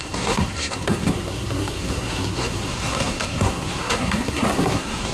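Scattered light clicks and knocks of plastic toys being handled as a toddler rummages in a toy kitchen sink, over a faint steady low hum.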